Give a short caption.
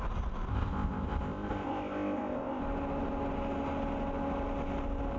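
Portable gasoline-engine hydraulic power unit for a Jaws of Life rescue tool running loud and steady.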